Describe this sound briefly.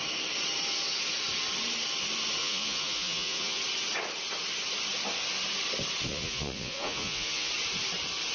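Sawmill machinery running steadily, heard as a loud, even hiss.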